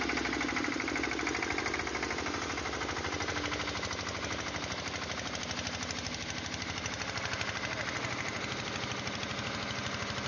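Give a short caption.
Single-cylinder stationary diesel engine running steadily under load, driving a centrifugal blower that sucks rice husk through a flexible hose, with a steady rush of air and husk over the engine's pulsing beat.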